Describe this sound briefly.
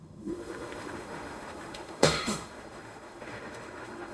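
Chicken soup bubbling at a steady boil in a stainless-steel pan. Sharp metal clanks of cookware break in.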